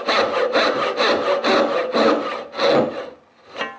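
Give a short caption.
A few short scrapes of a marking knife drawn along a square.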